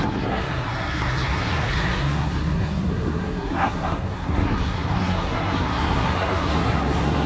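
Street traffic with vehicle engines running close by, one of them accelerating. A car horn beeps twice briefly about three and a half seconds in.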